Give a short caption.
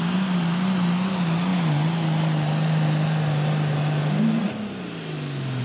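International 1066 pulling tractor's turbocharged diesel engine running flat out under load while dragging the sled.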